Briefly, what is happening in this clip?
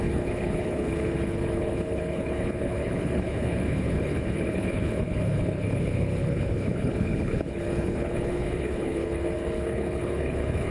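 Suzuki M800 V-twin motorcycle engine running under way, with steady wind noise on the microphone.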